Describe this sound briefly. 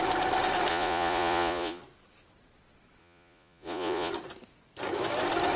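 Electric sewing machine stitching a straight seam, its needle going in a fast, even rhythm over the motor's whine.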